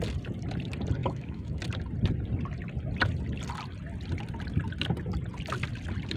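Water lapping and trickling against the hull of a small outrigger boat, with a steady low rumble of wind on the microphone and many small, irregular splashes and clicks.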